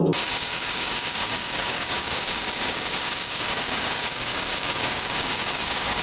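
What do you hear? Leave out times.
Belt grinder running with a steel knife blade, forged from a file, pressed against the belt: a steady harsh grinding hiss with a faint whine.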